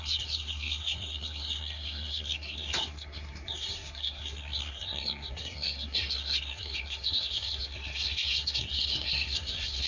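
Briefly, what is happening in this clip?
A crowd of young chicks peeping continuously, many short high cheeps overlapping, over a steady low hum.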